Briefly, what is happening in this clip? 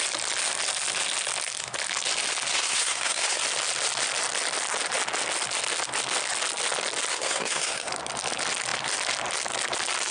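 Plastic candy wrappers and bags crinkling and rustling as a hand rummages through a box of wrapped sweets, almost without a break.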